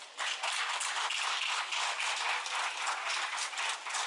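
Audience applauding, the clapping swelling about half a second in.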